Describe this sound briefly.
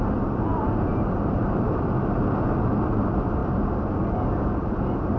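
Steady cabin noise of a Toyota Tacoma pickup at highway speed, heard through a dashcam: a constant low engine hum under tyre and road noise.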